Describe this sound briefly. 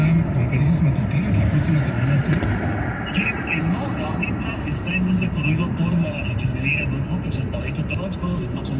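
Road and tyre noise inside a car travelling on a freeway, under a man talking on a broadcast, most likely the car radio.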